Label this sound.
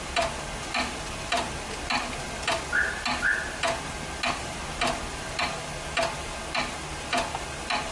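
clock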